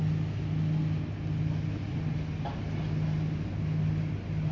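A steady low mechanical hum that dips briefly about once a second.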